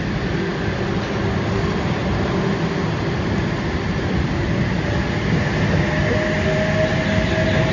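Sydney Trains double-deck electric train moving along the platform, its rumble building steadily, with an electric motor whine coming in about two-thirds of the way through and edging up in pitch as the train gathers speed.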